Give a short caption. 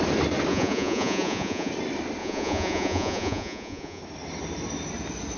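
Short freight train led by a Norfolk Southern EMD GP40-2 diesel locomotive passing close by: steady diesel engine rumble and wheels clattering over rail joints.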